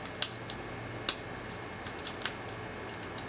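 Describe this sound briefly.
Lock pick and tension wrench working the five pin stacks inside a 40 mm brass FTH Thirard Mach 3 padlock: small, sharp metallic clicks and ticks at uneven intervals, now and then several in quick succession.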